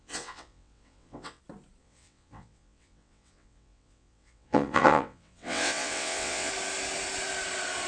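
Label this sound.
drill press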